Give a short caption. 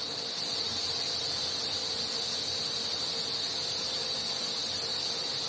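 Steady high-pitched insect chirring, with a faint low hum beneath it.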